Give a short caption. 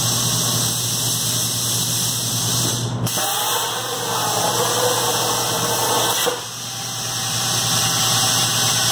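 CNC plasma cutter's arc hissing steadily as the torch cuts holes through the top wall of 4x2 steel tubing.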